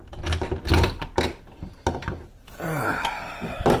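Knocks and thumps of a camera being handled and repositioned, the loudest about a second in and again near the end, with a short sound falling in pitch about three seconds in.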